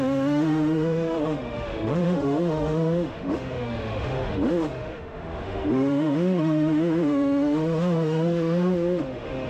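1996 Honda CR250's single-cylinder two-stroke engine pulling hard on a motocross track, its revs climbing and falling several times as the rider shifts and briefly rolls off the throttle.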